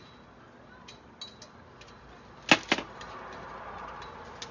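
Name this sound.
feeder pole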